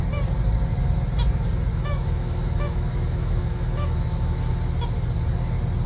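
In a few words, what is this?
squeaky toy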